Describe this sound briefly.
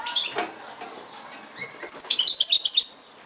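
Goldfinch hybrid (mixto) singing.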